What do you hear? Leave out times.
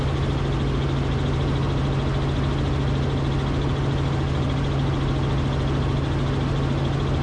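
Cabin noise of a Robinson R44 helicopter in flight: the steady drone of its piston engine and rotors, with a strong low hum.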